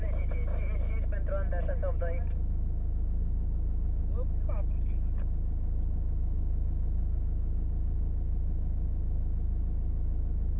Taxi Bucharest
driving in cab, Bucharest 11-2011